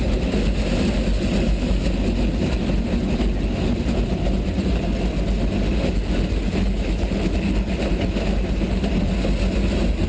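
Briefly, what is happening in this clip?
Twin MerCruiser HP500 big-block V8 gasoline sterndrive engines running steadily, heard from right over the open engine hatch.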